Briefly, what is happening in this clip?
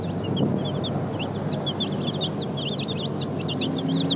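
A group of chicks peeping steadily.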